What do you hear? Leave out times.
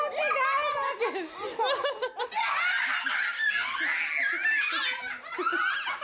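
Several young children laughing and chattering.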